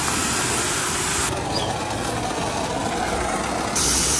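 A steady low engine rumble under an even hiss of outdoor noise, with the hiss growing slightly louder about four seconds in.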